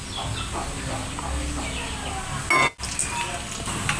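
Cooking oil being poured from a bottle into a wok, a faint trickle, with one sharp clink about two and a half seconds in.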